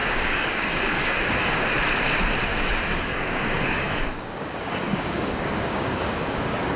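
Rushing whitewater of a river rapid, a loud steady wash of water close to the microphone, turning a little duller and quieter about four and a half seconds in.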